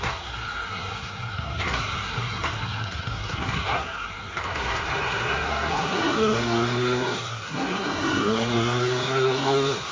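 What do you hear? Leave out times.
Scooter engine with a VMC GS125 kit and SIP Road banana expansion-chamber exhaust, on a roller dyno.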